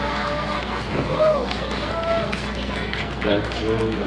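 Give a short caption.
People's voices with no guitar playing.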